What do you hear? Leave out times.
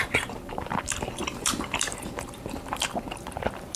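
A person eating oysters and lobster close to the microphone: chewing and biting, with scattered clicks and crackles from a fork on oyster shell and lobster shell being pulled apart.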